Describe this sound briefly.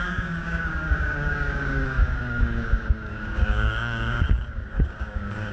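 Racing kart engine heard from the kart itself, revving up along the straights and dropping in pitch as the driver lifts for corners, three climbs and two drops in turn.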